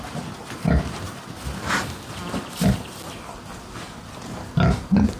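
Pig giving a few short, soft grunts, spaced about a second apart.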